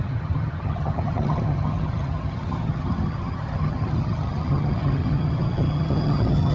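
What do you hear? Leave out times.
Electric tram passing by.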